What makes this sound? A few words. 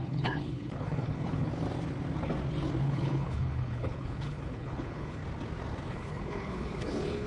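impact wrench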